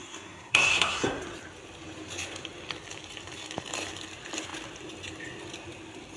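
Milk being poured from a cup into a steel pot of boiling tea, with a sudden clink of metal on metal about half a second in and a few light clinks of the pot and cup after it.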